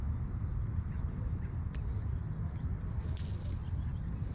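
Low, uneven rumble of wind buffeting the microphone, with a few short high bird chirps, one about two seconds in and another near the end, and a brief crackle a little past three seconds.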